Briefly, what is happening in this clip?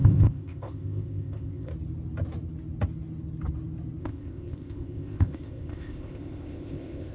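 A sailboat's newly installed diesel engine turning over on its starter.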